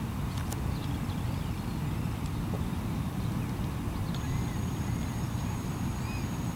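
Steady low rumble of wind buffeting the microphone in an open field. A few faint distant bird chirps come through around the middle, and a thin high whine runs through the second half.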